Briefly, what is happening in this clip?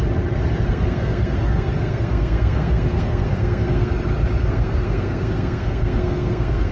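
Cabin noise inside a Boeing 747-400 rolling on the ground.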